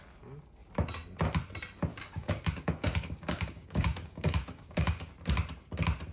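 Hydraulic hand pump worked in quick short strokes, a rhythmic clicking of about four clicks a second that starts about half a second in, pressurising two hydraulic wedges.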